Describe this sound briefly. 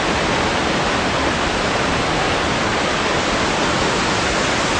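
Bald River rushing over rocky rapids, a steady roar of whitewater.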